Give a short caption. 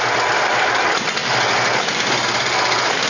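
Cub Cadet garden pulling tractor's engine cold-starting.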